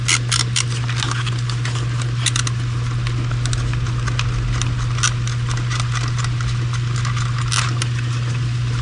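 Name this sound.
plastic parts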